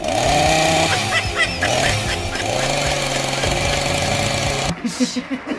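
Gasoline chainsaw engine revving up and down over and over, cutting off abruptly about four and a half seconds in. Fast bursts of laughter follow near the end.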